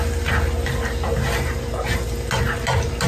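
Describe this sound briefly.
A spatula stirring a vegetable and salsa filling in a frying pan.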